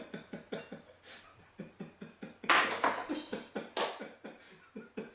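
Two men laughing: quick rhythmic chuckles at about six a second, breaking into a couple of loud bursts of laughter about three and four seconds in.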